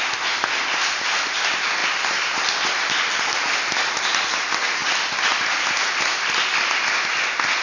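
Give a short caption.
Audience applauding steadily.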